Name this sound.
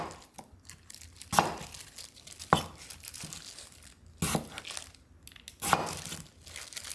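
knife chopping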